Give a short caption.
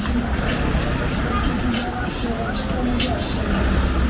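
Road traffic running steadily.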